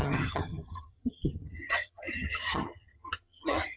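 A deck of playing cards being riffle-shuffled by hand: handling noise at the start, then a few short rustling bursts of riffling from about two seconds in.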